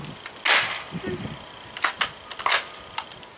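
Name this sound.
airsoft gun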